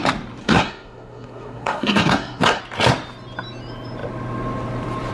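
Instant Pot IP-LUX lid being set on the stainless pot and twisted shut: a run of sharp metal-and-plastic knocks and clunks over the first three seconds, then only faint handling.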